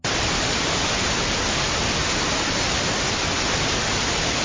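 Television static: a loud, even white-noise hiss that starts suddenly and holds steady.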